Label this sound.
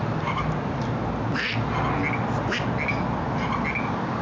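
frog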